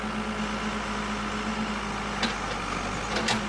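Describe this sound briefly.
Case 580 Super L backhoe's diesel engine running steadily while the backhoe arm digs, with a handful of short, sharp knocks as it works.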